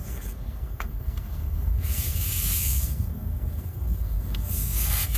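Soft-bristle brush swishing across wet brick as it spreads diluted hydrochloric-acid brick cleaner, one stroke about two seconds in and more near the end, over a low steady rumble.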